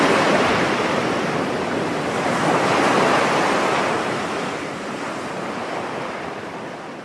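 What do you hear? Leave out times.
A steady rushing noise like surf, swelling and ebbing a couple of times.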